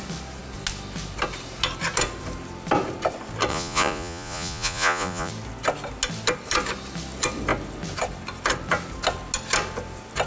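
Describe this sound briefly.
A 15 mm wrench working the rear brake caliper bracket bolts: a long, uneven run of small metal clicks.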